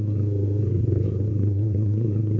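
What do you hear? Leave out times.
Yamaha MT-15's single-cylinder engine running through an Akrapovic exhaust while riding. The exhaust note is steady, breaking and dipping briefly a few times before picking up again.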